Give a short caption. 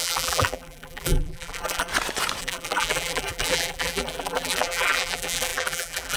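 Paperboard and plastic blister packaging being torn apart and crumpled by hand: a run of crackling, rustling and tearing with many sharp clicks.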